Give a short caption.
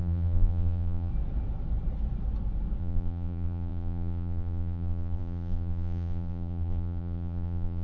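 Car on the move: a steady low rumble of engine and road noise. It eases off for a stretch.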